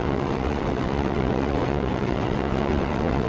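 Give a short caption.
Subway train running past on the far track of an underground station: a steady, loud noise of steel wheels on rail with no let-up.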